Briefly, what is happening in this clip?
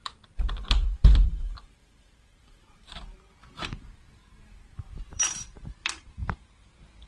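A screwdriver clicking and scraping against the metal hinge fittings of a PVC window sash as the hinge tongues are levered out of their seats, in irregular sharp clicks.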